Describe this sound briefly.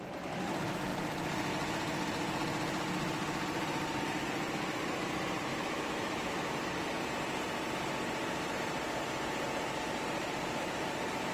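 Tajima multi-head embroidery machine stitching at 900 rpm: a steady mechanical clatter of the needle bars and drive.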